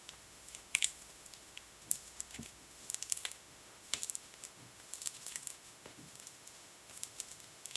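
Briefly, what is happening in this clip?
Hand lotion squishing between hands as they are rubbed, squeezed and interlaced: irregular wet, sticky clicks and crackles.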